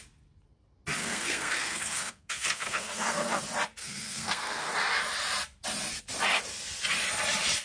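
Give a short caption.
Compressed-air blow gun hissing in repeated bursts, each switched on and off abruptly, blowing dust and loose rust off the wheel balancer's base.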